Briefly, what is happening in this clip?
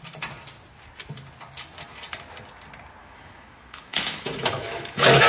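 Irregular clicking and knocking of hand tools and parts being handled during car repair work.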